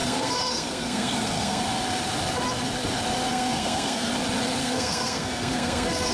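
CNC wood-carving router running steadily as it cuts a design into wood.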